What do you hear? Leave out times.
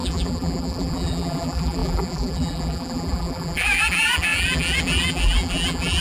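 Small songbirds giving scattered short chirps.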